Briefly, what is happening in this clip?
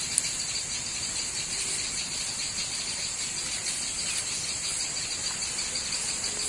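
A steady chorus of crickets or similar insects: several high-pitched trills held at a constant pitch, unbroken throughout.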